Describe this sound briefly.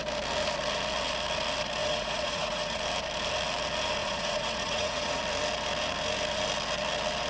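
Small electric motor of a homemade Van de Graaff generator running steadily, driving its rubber-band belt, with a constant whine over a hiss.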